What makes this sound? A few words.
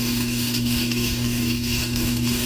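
welder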